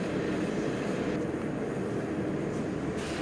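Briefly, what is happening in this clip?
A gas forge running with a steady rushing noise.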